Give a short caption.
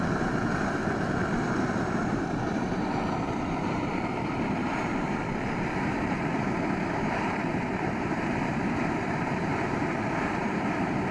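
Portable gas canister stove burning steadily under an aluminium mess-tin pan of food frying in oil, a continuous hiss and sizzle.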